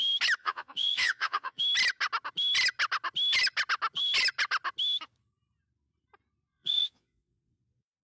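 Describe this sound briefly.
Gray francolin calling.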